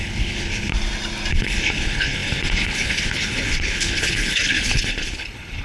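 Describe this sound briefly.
Crackling and sharp clicks close to the microphone.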